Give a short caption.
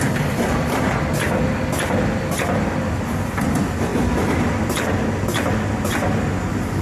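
Automatic corrugated carton partition assembly machine running.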